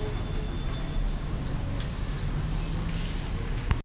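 A cricket chirping in a steady, rapid high-pitched pulse, about five chirps a second, over a faint low hum. The sound cuts off abruptly just before the end.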